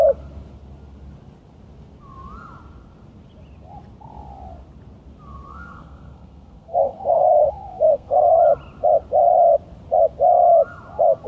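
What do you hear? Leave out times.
Spotted doves cooing: bouts of rapid, closely spaced coos with short upward-flicking notes, four bouts in all, with fainter single coos in the quiet gaps between.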